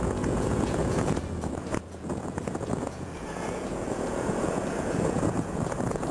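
SYM Joyride RV 180 scooter's single-cylinder four-stroke engine running under way, with wind rushing over the microphone. The steady engine hum drops back about a second in, leaving mostly road and wind noise.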